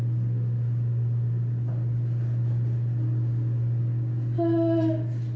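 A steady low hum throughout, with a brief held vocal sound from a person about four and a half seconds in.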